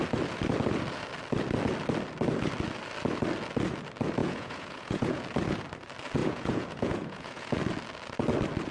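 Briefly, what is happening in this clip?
Fireworks going off all around: a dense, continuous barrage of bangs and crackling from rockets bursting overhead.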